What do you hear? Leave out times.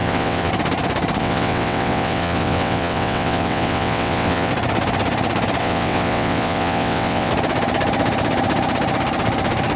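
Boat engine running steadily underway: a loud, fast, even clatter with a faint steady hum.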